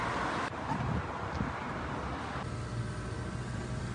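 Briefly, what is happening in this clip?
Mercedes-Benz Unimog's diesel engine running steadily with road noise, heard from inside the cab while driving.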